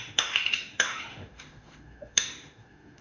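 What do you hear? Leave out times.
Slotted silicone spoon stirring thick rice kheer in a pan.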